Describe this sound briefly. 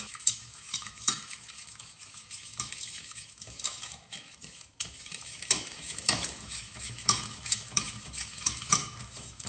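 A wire whisk beating a thick butter-and-flour roux in a stainless steel pot, clicking and scraping against the pot's sides and base.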